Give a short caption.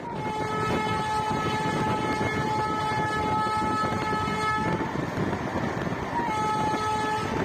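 Train running at speed with the steady rush and rumble of the coaches, while the WAP7 electric locomotive's horn sounds.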